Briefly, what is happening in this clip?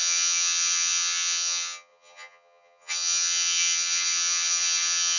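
Metal lathe turning a metal bar, the tool cutting chips off the spinning workpiece with a steady, high-pitched hiss and whine.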